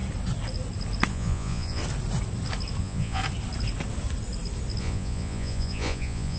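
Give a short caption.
Insects chirping without a break: a high steady drone with a fast pulsing trill a little lower in pitch, over a low rumble, with scattered clicks and knocks.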